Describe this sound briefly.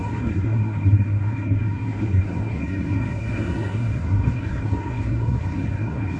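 Double-stack intermodal container train rolling past on its well cars: a steady, loud rumble and rattle of wheels on rail. A thin, steady high tone runs over it.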